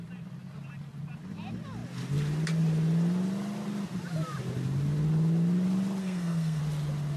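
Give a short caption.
A 4x4's engine idles.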